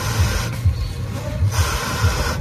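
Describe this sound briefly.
A latex balloon being blown up by mouth.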